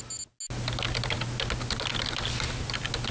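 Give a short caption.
Typing on a computer keyboard, entering a name into a search box: a quick run of keystrokes, a pause.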